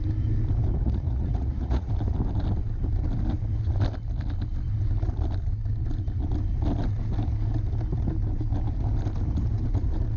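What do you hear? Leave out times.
Mountain bike descending a dirt trail at speed, heard from a camera mounted on the bike: a steady low rumble of wind and tyre noise, with frequent clicks and rattles from the bike jolting over the rough ground.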